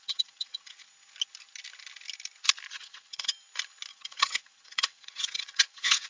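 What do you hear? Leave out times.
Sheet-metal casing panels of a MIG welder being fitted back on and screwed down: a run of clicks, scrapes and small metallic rattles.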